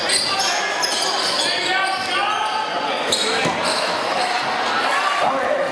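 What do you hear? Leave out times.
Gymnasium sound during a basketball game: continuous indistinct crowd voices, with a basketball bouncing on the hardwood floor.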